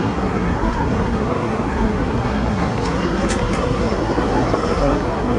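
Steady cabin noise of an Airbus A380 in flight. About three and a half seconds in come a few light clicks, with a faint high whine lasting about two seconds.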